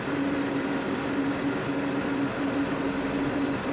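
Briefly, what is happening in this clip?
Desktop CO2 laser cutter running while it cuts a Mylar sheet: a steady mechanical whir with a droning hum.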